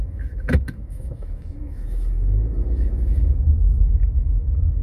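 Low, steady rumble inside a 2019 Subaru Outback's cabin, growing louder after about two seconds, with two sharp clicks just under a second in.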